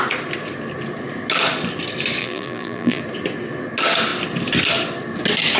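Ice cubes dropped one by one into a blender jar for a smoothie: a series of hard, separate clacks, a few in quick succession near the end.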